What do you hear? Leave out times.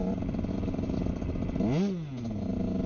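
Husqvarna TX 125 two-stroke engine through an FMF expansion chamber and Akrapovič silencer, ridden through the gears. The pitch climbs under acceleration and drops back at each change, holds fairly steady while cruising mid-way.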